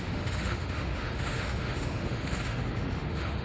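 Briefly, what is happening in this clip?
Steady low rumble of wind on the microphone.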